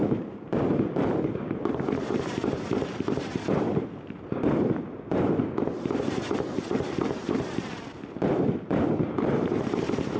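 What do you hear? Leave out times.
A 288-shot, 25 mm Lesli 'Mammoth' firework cake firing shot after shot in rapid succession, with launches and bursts running together.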